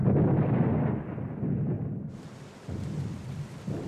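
A loud, low rumble of battle noise on the soundtrack. About two seconds in it drops abruptly to a quieter, hissing layer.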